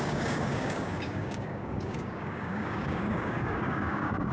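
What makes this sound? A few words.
traffic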